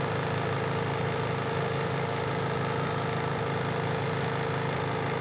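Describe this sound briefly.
MKG3500 3500 W gasoline generator's engine running steadily with the choke off, its panel voltmeter showing about 242 V output.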